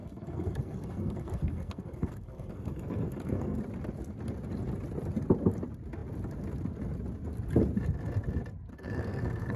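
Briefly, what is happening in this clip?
Loose split firewood clattering and rumbling as a load of pieces slides along a pickup bed on a crank-pulled unloader mat and tumbles off the tailgate, with irregular knocks of wood on wood throughout.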